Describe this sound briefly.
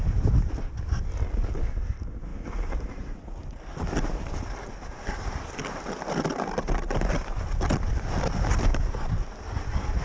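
Skis scraping and hissing over firm snow through a run of turns, with wind rushing over the microphone.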